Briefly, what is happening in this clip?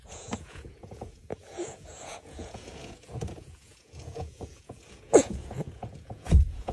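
Baby breastfeeding, with irregular soft clicks of suckling and swallowing and short breaths through the nose.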